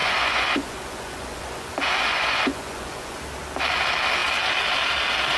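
Stabo xm 3001e CB radio's receiver hiss from its speaker, with the antenna disconnected and the volume at maximum: the radio's own receiver noise. It cuts in and out with a click as the squelch opens and closes. It stops about half a second in, returns briefly, and comes back steadily about three and a half seconds in.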